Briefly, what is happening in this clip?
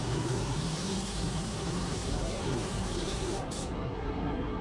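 Automotive paint spray gun hissing steadily over a low steady hum.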